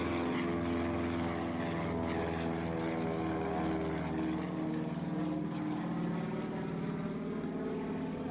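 Douglas C-47's twin Pratt & Whitney R-1830 radial engines at takeoff power as the plane rolls down the runway and lifts off. It is a loud, steady propeller drone whose pitch sags slightly in the second half as the plane passes by.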